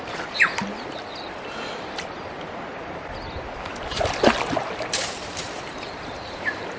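River water running steadily over a shallow stony bed, with a few sharp splashes and knocks about four to five seconds in.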